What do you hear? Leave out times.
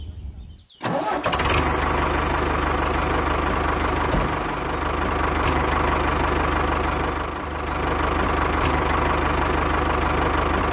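Engine sound of a miniature model tractor running steadily.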